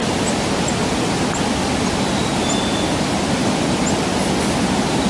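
Chickadees giving faint, short, high-pitched chirps every second or so over a steady low hiss, with one small click about one and a half seconds in.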